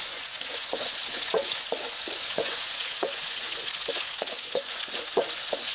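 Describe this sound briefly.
Food sizzling in hot oil in a wok over a wood fire.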